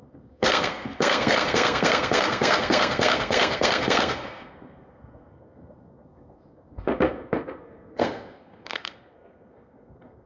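Fireworks going off: one loud bang about half a second in, then a rapid, evenly spaced string of about a dozen sharp bangs over some three seconds. A few scattered single bangs follow later.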